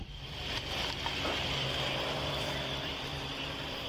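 Patrol car idling, heard from its in-cabin dash camera: a steady low engine hum with a steady high hiss over it, after a brief break right at the start.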